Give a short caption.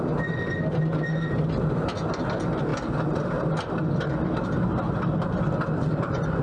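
Small narrow-gauge steam locomotive, a replica of a Lewin 0-4-0, running along the track, heard close up: a steady, loud running rumble of engine and wheels on rails with scattered clicks.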